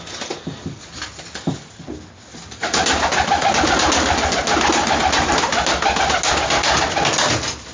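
Male Turkish tumbler pigeon cooing, starting about three seconds in, with scattered sharp clicks and scratches over it.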